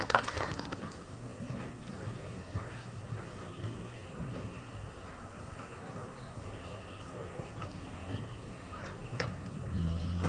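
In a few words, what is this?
applause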